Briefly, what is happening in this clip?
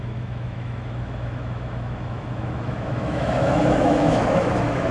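Golf cart running with a steady low hum.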